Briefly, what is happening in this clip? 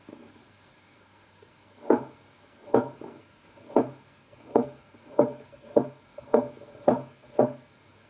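Large chef's knife slicing through a peeled root vegetable, each cut ending in a sharp knock of the blade on a wooden cutting board.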